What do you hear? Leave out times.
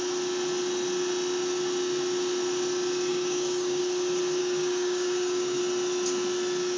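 Steady running-machinery hum made of two steady whining tones over a hiss.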